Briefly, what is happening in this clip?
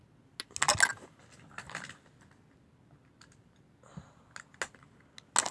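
Makeup containers and packaging being handled: a scatter of small plastic clicks and taps with a few short rustles.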